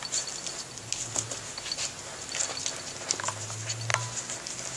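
Small pump parts being handled by a gloved hand on a workbench: scattered soft clicks and rustles, with one sharp click about four seconds in.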